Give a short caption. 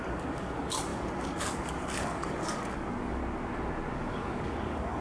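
Crispy fried-chicken batter crust crackling and crunching in irregular sharp snaps as the piece is pulled apart by hand.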